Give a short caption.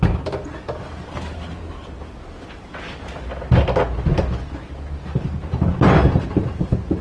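Knocks and clatter of a reassembled Elite Turbo Muin trainer unit and a cordless drill being set down and shifted about on a wooden workbench: a string of separate thumps with lighter rattles between.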